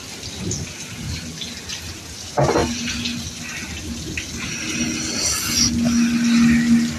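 Rain falling and dripping steadily. A sudden knock a little over two seconds in, then a low steady hum that grows stronger in the second half.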